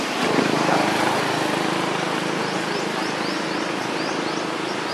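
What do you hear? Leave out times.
Steady outdoor background noise.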